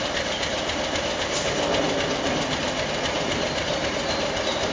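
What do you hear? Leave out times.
Diesel locomotive engine idling steadily at a station platform, a constant low-pitched running sound.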